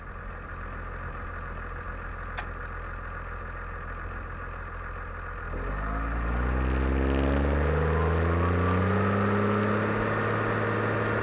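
New Holland T7030 tractor's six-cylinder diesel engine running steadily, then revving up about halfway through: its pitch climbs over several seconds and holds high and louder. A single sharp click about a third of the way in.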